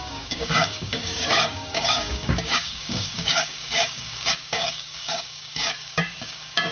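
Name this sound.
spatula stirring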